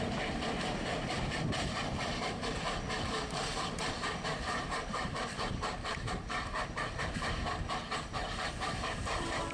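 Leviathan 63, a replica 4-4-0 steam locomotive, working hard with a quick, even beat of steam exhaust chuffs as it pulls its train away. Near the end its steam whistle blows a chord of several tones.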